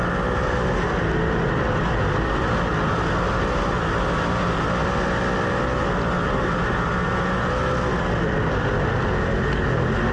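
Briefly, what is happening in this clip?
Several 410 sprint car V8 engines running at race pace, their pitch rising and falling as they lap.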